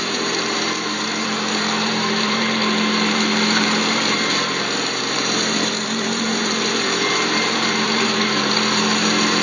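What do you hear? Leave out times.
Hoover U4082 upright vacuum cleaner running steadily as it is pushed back and forth over carpet, a motor hum and whine that shifts slightly in pitch as the load changes.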